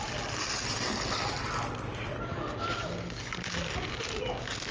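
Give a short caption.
Plastic wrapping and packaging of an Apple iPad Pro box crinkling and crackling as it is opened and handled, with irregular sharp clicks and rustles.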